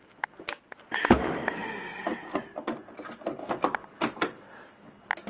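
Clicks and knocks of hands working a water supply tap and the dishwasher's controls, with a louder burst about a second in that fades over about a second.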